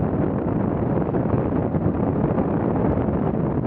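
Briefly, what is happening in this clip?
Steady wind buffeting the microphone over the rush of water and spray along the hulls of a Farrier F-82R trimaran sailing at about 12 knots through high waves.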